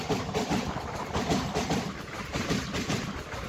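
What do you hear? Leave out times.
A passenger train's carriages passing directly overhead, heard from between the rails: a loud, continuous rush of noise with irregular clattering knocks from the wheels on the track.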